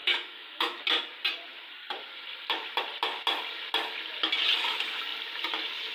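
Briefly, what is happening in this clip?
Spoon stirring and scraping tomato masala and potatoes frying in a kadhai.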